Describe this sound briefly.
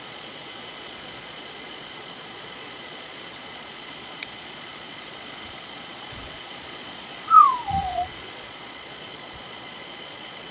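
Steady rushing hiss of the river in the gorge below.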